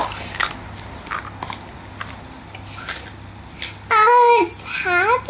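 Light clicks and rustles of small plastic toy parts and a plastic toy capsule being handled. About three and a half seconds in, a young girl's voice takes over, wordless and rising and falling in pitch, louder than the handling.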